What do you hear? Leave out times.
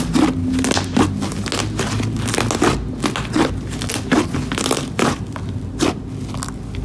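Soft, wet-textured fluffy clay slime being squished, folded and stretched by hand, giving irregular sticky crackles, pops and clicks as air trapped in it bursts.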